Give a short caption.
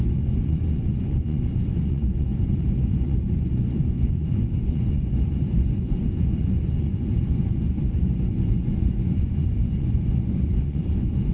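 Cabin noise inside a Boeing 737-800 during landing: the steady low rush of airflow and the CFM56 jet engines, with a faint steady whine above it, unbroken as the aircraft comes down and rolls out on the runway.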